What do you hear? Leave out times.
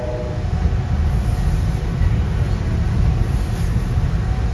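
Steady low rumble of a moving passenger train heard from inside the carriage.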